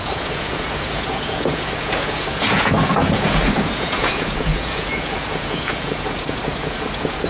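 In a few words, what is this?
model steam engine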